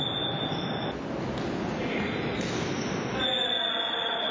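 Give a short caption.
Floorball game noise.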